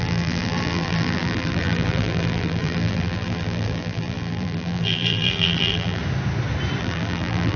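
Steady rumble of road traffic passing, with a vehicle horn sounding once, just under a second long, about five seconds in.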